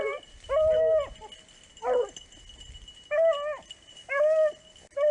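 Beagles barking on a rabbit hunt: about six short, ringing barks, roughly one a second, as the dogs give mouth in the brush.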